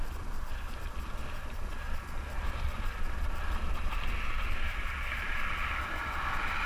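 Wind buffeting a helmet camera's microphone while riding a mountain bike, over the steady hiss of its tyres rolling on asphalt; the hiss grows louder over the last few seconds.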